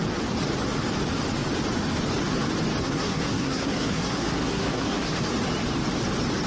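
Fast-flowing muddy water rushing steadily down an earth channel, an even hiss with no breaks.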